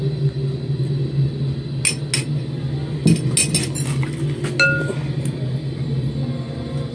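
Scattered light clinks and taps of kitchenware against a frying pan, one ringing briefly about four and a half seconds in, over a steady low hum.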